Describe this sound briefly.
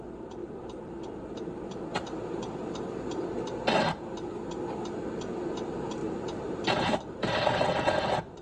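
Steady car noise heard from inside the cabin, engine and wind or road rumble.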